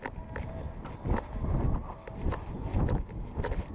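A horse's hoofbeats on grass turf, a series of heavy thuds about every half second, heard close from the rider's head-mounted camera as it jolts with the stride.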